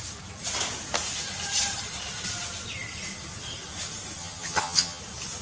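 Puppies suckling from their mother: scattered soft clicks and smacks, two sharper ones about four and a half seconds in, with a few faint short chirps over a steady low hum.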